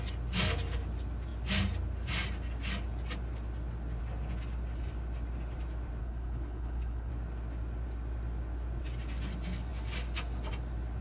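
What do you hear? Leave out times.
Short clanks and scrapes of a steel vertical smoker cabinet being shifted and seated on its wheeled steel stand, in two spells with a pause between, over a steady low hum.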